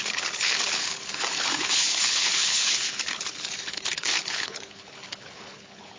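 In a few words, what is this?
plastic bag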